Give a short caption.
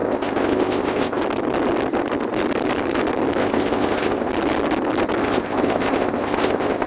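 Strong wind blowing across the microphone: a loud, steady rushing with constant fine buffeting.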